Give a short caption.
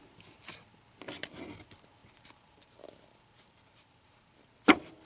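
Cardboard baseball cards being flipped through by hand, giving scattered soft papery clicks and slides.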